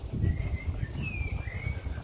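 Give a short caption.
A wild bird giving a few short whistled chirps, some sliding in pitch, over a steady low rumble.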